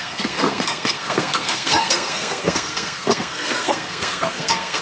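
Footsteps crunching through packed snow, an uneven crunch about twice a second, with light metal clinks from gear.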